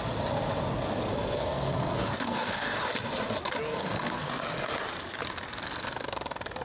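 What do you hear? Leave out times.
Skateboard wheels rolling on concrete, growing louder.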